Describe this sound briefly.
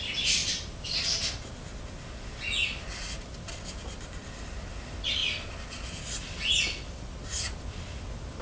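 A felt-tip marker pen drawing letters on flip-chart paper.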